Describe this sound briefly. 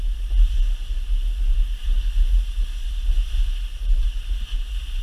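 Wind buffeting the microphone during a fast descent on snow, a steady low rumble, with a steady hiss of sliding over groomed snow.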